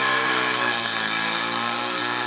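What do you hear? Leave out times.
Small brass model steam engine running fast on steam from a small boiler: a steady, high-pitched buzz from its rapid strokes over a hiss.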